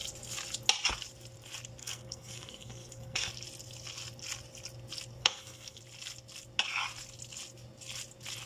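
Fork stirring a thick, wet batter of grated pumpkin and shredded chicken in a bowl: soft squishing and scraping strokes, with a few sharp clicks of the fork against the bowl, over a faint steady hum.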